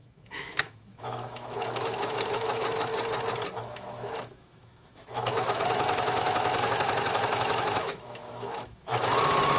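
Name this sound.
sewing machine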